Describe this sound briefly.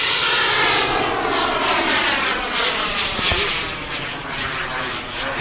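Turbine engine of a radio-controlled model jet passing close with a sweeping whoosh.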